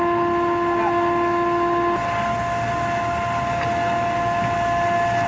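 Steady machinery hum: several constant whining tones over a noisy rumble. The lowest tone cuts off about two seconds in.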